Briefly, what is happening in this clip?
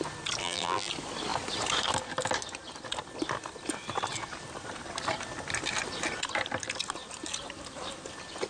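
People eating seafood stew, chewing and biting into shellfish, with frequent short clicks of shells and chopsticks.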